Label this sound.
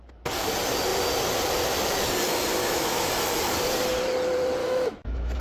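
table saw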